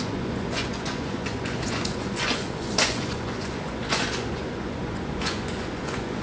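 Kitten playing with a crumpled paper receipt: short, irregular rustles and crinkles as it bats and bites at the paper, the loudest about two and a half seconds in.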